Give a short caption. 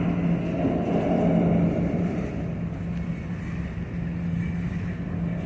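Freight cars rolling slowly past on the rails during switching, with a steady low hum throughout and swells of rolling and wheel noise that come and go as the cars pass.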